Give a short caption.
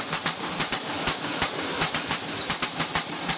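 Basketball players' footsteps and a dribbled ball knocking on a sports-hall floor, in a fast, irregular patter.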